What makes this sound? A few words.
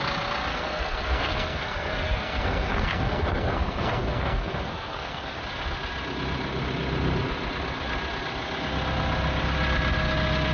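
tractor engine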